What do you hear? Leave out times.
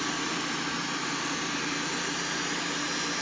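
Wood-Mizer LT35 portable band sawmill running steadily, its engine driving the band blade through a wide log.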